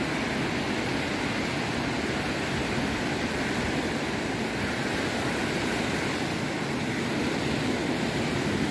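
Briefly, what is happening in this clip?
Ocean surf breaking and washing up a sandy beach: a steady rush of noise that swells a little now and then.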